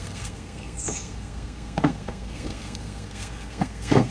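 Hand work at the oil cooler line fitting on an engine oil pan: a shop rag rubbing and a few light clicks and taps of metal. The louder taps come near the end. A steady low hum runs underneath.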